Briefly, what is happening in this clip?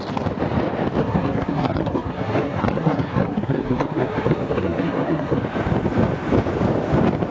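Strong wind buffeting the microphone, over the rumble of a rear-engined jet airliner on its landing roll.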